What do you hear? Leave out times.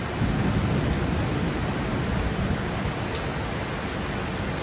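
Heavy driving rain pouring steadily.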